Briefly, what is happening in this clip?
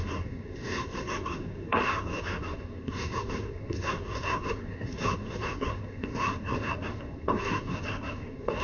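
Salt with green chilli, red chilli and cumin being ground by hand on a sil-batta, a flat stone slab rubbed with a hand-held grinding stone.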